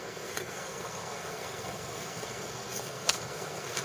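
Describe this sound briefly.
Steady hiss inside a car, with a handful of short knocks and rustles as things are handled and the camera is moved.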